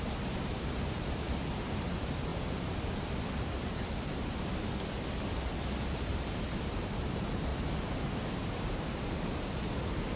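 Steady outdoor hiss. A short, thin, high whistle that slides down in pitch repeats four times, about every two and a half seconds.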